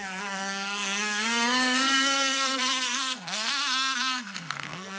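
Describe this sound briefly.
RC powerboat driven by a converted two-stroke chainsaw engine, running at high revs.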